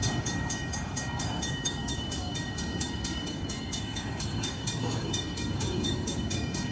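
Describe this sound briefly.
Double-stack intermodal freight train rolling through a grade crossing: a steady rumble of wheels on rail, with the crossing's warning bell ringing in fast, even strikes.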